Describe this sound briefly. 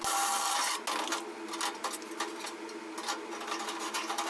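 Large thin tinplate can being handled and shifted on a steel workbench: irregular knocks, clattering and scraping of sheet metal, with a steady low hum underneath.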